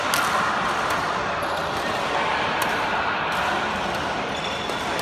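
Badminton play in a sports hall: a couple of sharp hits, racket on shuttlecock or shoes on the court, over a steady hall background noise, with faint voices.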